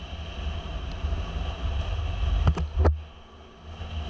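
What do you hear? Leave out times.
Motorcycle engine running at road speed under heavy wind rush on the microphone, its note slowly falling and rising as speed changes.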